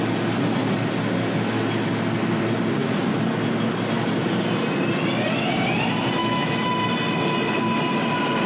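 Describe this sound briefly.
New York City subway train pulling out, with a steady rumble.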